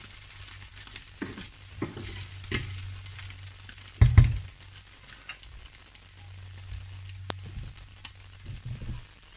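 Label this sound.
frying pan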